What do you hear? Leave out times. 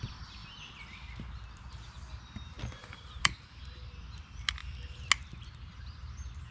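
Outdoor ambience of a steady hiss with birds chirping, broken by a few sharp cracks.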